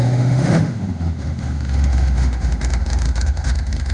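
Lifted Jeep CJ's engine and exhaust rumbling loudly as it drives slowly past. There is a short rev about half a second in, then a deeper, lower rumble as it pulls away.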